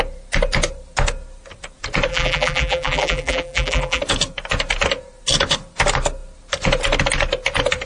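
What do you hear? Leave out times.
Typing on a computer keyboard.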